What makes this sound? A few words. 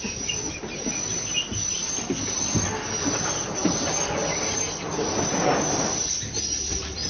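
insect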